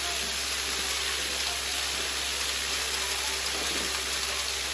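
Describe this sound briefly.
Vibratory bowl feeder running: a steady low hum from its vibrating drive under a continuous dense rattle of red plastic bottle caps shuffling along the stainless steel bowl's spiral track.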